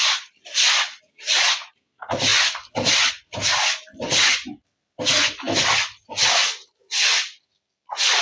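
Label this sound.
broom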